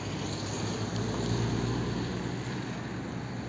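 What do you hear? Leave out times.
Road traffic: cars driving past close by one after another, each swelling and fading.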